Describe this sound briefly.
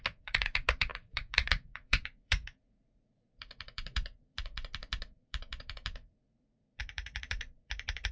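Typing on an INKC65 mechanical keyboard fitted with CIY Asura switches and Domikey Productivity keycaps. The keystrokes come fast and continuous for most of the time.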